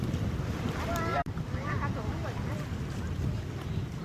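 Wind buffeting the camera microphone, a steady low rumble, with a brief voice just after a second in and faint voices after it. The sound drops out suddenly for an instant about one and a half seconds in.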